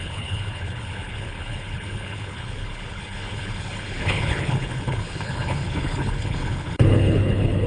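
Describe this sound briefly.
Small propeller plane's engine and propeller running steadily at low power, heard from inside the cockpit.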